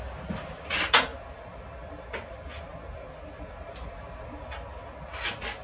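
A sharp knock about half a second in, then a few faint clicks and taps, two of them close together near the end, over a steady low hum.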